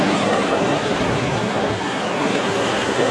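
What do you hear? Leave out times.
Steady rushing noise of choppy, wind-blown sea water and wind, even and unbroken throughout.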